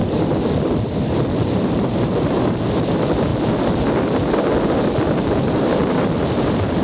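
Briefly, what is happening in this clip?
Wind rushing over a helmet-mounted microphone on a Junak M12 Vintage 125 cc motorcycle cruising at road speed, with the engine running underneath. The low, steady rush holds evenly throughout.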